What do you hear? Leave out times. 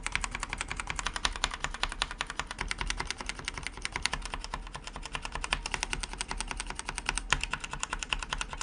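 Fast, continuous typing on a Maxtill TRON G610K RGB V2 full-size mechanical keyboard with Outemu dustproof black switches: a dense stream of key clacks.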